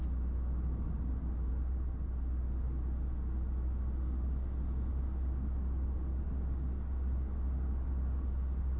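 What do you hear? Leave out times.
Steady low drone of a Renault delivery van's engine and tyres, heard inside the cab while cruising at highway speed.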